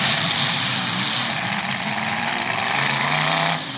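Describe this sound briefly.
Demolition-derby car engines running and revving unevenly, several pitches wavering up and down at once under a dense wash of noise.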